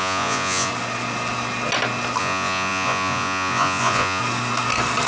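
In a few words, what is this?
juicer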